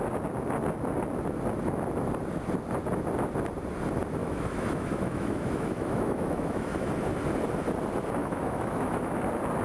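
Steady wind buffeting the microphone over the rush of breaking surf.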